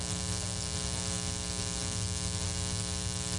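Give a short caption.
Loud, steady electrical mains hum: a buzz made of many evenly spaced overtones that does not change, typical of a ground loop or interference in the audio feed.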